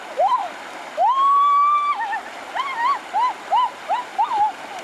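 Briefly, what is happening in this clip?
A toddler's high-pitched squeals and babbling cries: a string of short rising-and-falling calls.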